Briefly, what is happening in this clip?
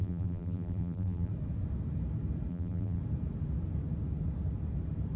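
Steady low rumble of an Airbus A350-900's Rolls-Royce Trent XWB engines and the rush of air, heard from inside the cabin during the climb after takeoff.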